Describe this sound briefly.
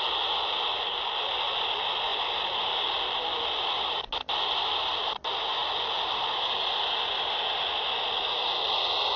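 Steady FM static hiss from a hand-held amateur radio transceiver with no signal coming through, the SO-50 satellite having faded out of range.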